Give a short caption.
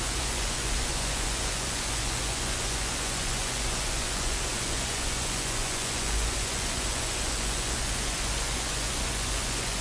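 Steady, unbroken hiss of noise spread across all pitches, with a deep rumble underneath.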